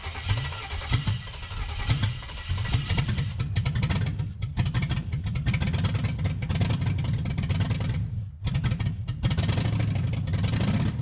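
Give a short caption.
Chevy 5.3 LM7 V8 in an LS-swapped Dodge Dakota, on a freshly installed Holley Terminator X, catching and running roughly, its revs rising and falling unevenly, with two brief drops in the sound. It runs terribly because the idle screw on the throttle body still needs adjusting.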